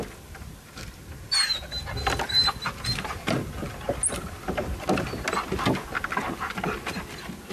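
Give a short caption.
Loose wooden planks knocking and clattering irregularly as a dog clambers over a pile of old boards.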